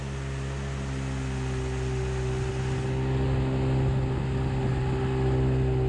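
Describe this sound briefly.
Outboard motor pushing an aluminium tinny along at speed, a steady engine note with water rushing past the hull. It grows a little louder late on.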